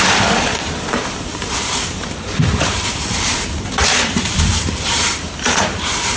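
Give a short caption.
Hands crumbling and sifting dyed baking soda: soft crunches of clumps breaking, mixed with the hiss of powder pouring through the fingers, in irregular bursts.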